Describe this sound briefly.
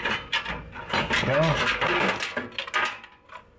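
Rapid metal clicks, knocks and rattles of a steel PC tower case and its internal parts being unscrewed and pried apart by hand.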